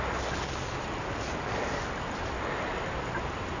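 Steady, even outdoor background noise with no distinct events, like a hiss or rush of air.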